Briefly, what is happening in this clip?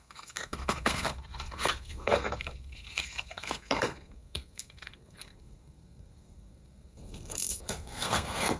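Cardboard boxes and plastic packaging being handled and opened: rustling, crinkling and tearing, with scattered sharp knocks and clicks from boxes and product cases.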